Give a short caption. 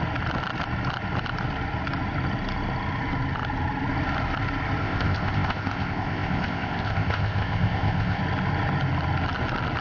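BMW F800GS parallel-twin engine running steadily as the motorcycle rides over a gravel track, with a steady rush of wind and tyre noise over it.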